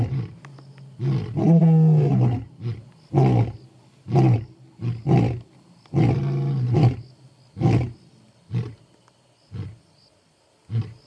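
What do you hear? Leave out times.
Male lions roaring: two bouts, each of a few long, deep roars that trail off into a string of shorter grunts.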